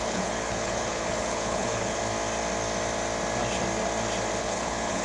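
A fishing boat's engine running steadily, an even, unchanging hum.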